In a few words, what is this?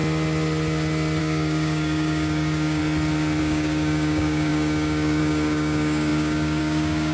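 scooter engine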